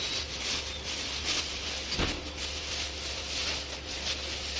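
Packaging being handled: repeated crinkly rustles of plastic and paper, with one short knock about two seconds in, over a steady low electrical hum.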